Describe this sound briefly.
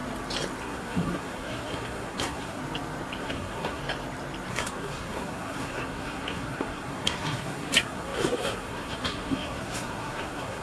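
A person chewing and lip-smacking while eating rice and embutido by hand, with scattered short wet mouth clicks. A faint steady hum runs underneath.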